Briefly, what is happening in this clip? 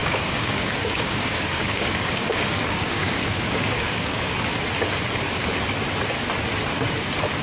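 Steady rain falling into standing water, with many separate drop ticks over a constant hiss.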